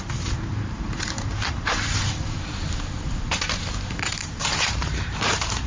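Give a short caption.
A kitten scrabbling about on a woven plastic floor mat.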